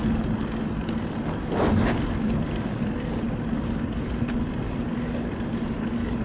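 Bicycle towing a caravan trailer, heard while riding: a steady rush of wind and rolling noise with a steady low hum, and a brief louder whoosh about one and a half seconds in.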